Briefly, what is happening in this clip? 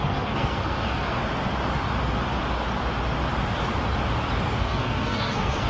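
Outdoor ambience.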